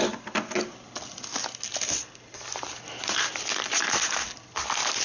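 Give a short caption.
White plastic-wrapped parcels crinkling and rustling as they are picked up and set down on a wooden table. The sound comes in irregular bursts with a few light knocks.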